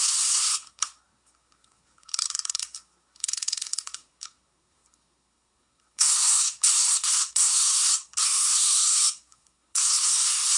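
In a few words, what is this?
toy shaver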